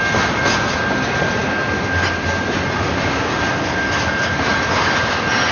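Double-stack container freight cars rolling past, their wheels clacking over the rail joints with a steady high-pitched wheel squeal running underneath.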